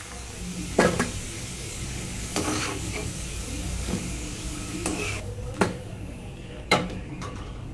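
Potato fries deep-frying in hot oil in a kadai, a steady sizzle, with a slotted steel spoon clinking sharply against the pan and a steel bowl several times as fries are lifted out.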